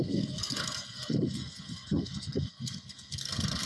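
Farm tractor running under load as it pulls a tilling implement through dry soil, its engine sound broken up by uneven low buffeting that swells and fades every half second or so.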